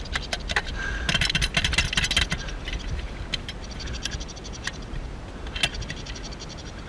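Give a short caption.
Shuffling and scraping through loose blown-in attic insulation and over wooden joists.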